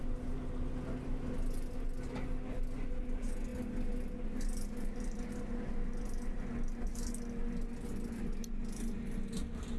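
Inside a moving city bus: a steady engine and road drone with a constant hum, and loose windows and fittings rattling in short, irregular bursts.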